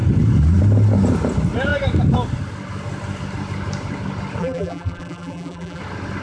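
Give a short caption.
Off-road 4x4 engine revved hard in about five separate bursts, each climbing and falling back, as it strains to free a Jeep Grand Cherokee stuck on its axle on rocks.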